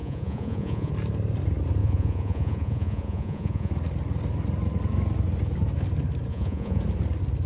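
Bajaj CT 100's single-cylinder four-stroke engine running as the motorcycle rides along a rough dirt track, a steady low putter. The sound cuts off suddenly near the end.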